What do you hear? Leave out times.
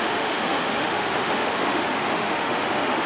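Waterfall of muddy floodwater pouring down sandstone ledges: a steady, dense rush of white water.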